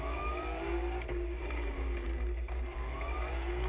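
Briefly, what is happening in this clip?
BMW M3 E46 CSL straight-six engine at full rally pace, heard from inside the cabin. It revs up several times and drops back sharply at the gear changes, over a steady low road and cabin rumble.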